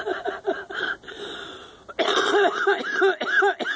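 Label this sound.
human voice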